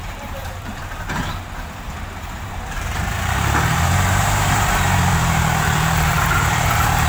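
Diesel tractor engines running, faint at first and getting much louder about three seconds in, with a steady low engine note under a rough clatter.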